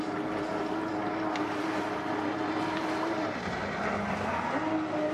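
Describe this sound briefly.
Stand-up jet ski engine running at high, steady revs.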